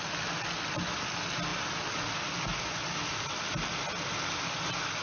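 Pasta and broccoli sizzling in a frying pan as they are stirred with a wooden spatula: a steady hiss with three soft knocks of the spatula against the pan, about one, two and a half and nearly three and a half seconds in.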